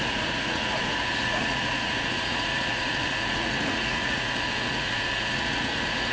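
Small portable petrol generator running loudly and steadily at a constant speed.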